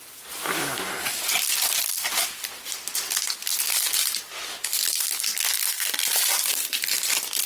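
Foil wrapper of a Donruss trading-card pack being torn open and crumpled by hand. It is a run of crackling, crinkling rustles that starts about half a second in and stops about a second before the end.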